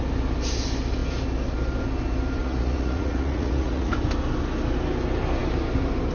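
Semi-truck diesel engine running steadily, heard from inside the cab as a low hum. A short hiss comes about a second in, and a faint click later.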